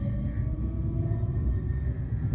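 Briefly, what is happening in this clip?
Inside a street-running tram in motion: a steady low rumble.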